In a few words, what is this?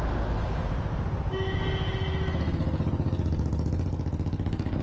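traffic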